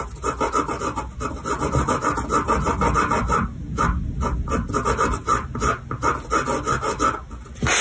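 Pencil shading on drawing paper: faint, even back-and-forth strokes, about three a second, with a brief pause about halfway through.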